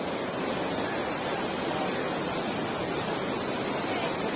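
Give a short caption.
Whitewater rapids rushing steadily: a loud, even wash of churning water.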